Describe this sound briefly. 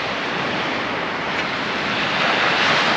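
Surf washing onto the beach, with wind.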